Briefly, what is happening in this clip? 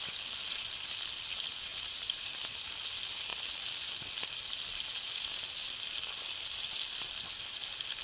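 Chunks of meat sizzling steadily in a skillet over a wood fire, with a few faint pops.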